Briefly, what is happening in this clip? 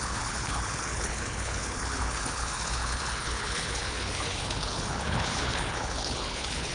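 Gentle rain falling on forest leaves, a steady hiss of many small drops.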